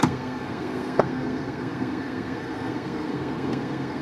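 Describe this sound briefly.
Steady background hum with a few light, sharp knocks as the intercooler is set back in place by hand and its hose connection fitted.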